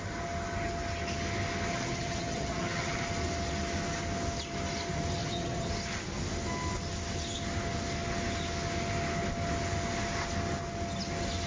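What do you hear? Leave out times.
CNC laser cutting machine cutting stainless steel sheet.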